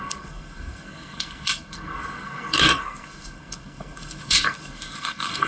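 Small sharp plastic clicks and taps from handling a Kyosho Mini-Z RC car, four clear ones spread over several seconds, the loudest about two and a half seconds in.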